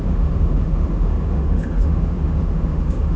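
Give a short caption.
A marker writing on a glass lightboard, heard as a few brief, faint, high squeaks in small pairs over a steady low hum.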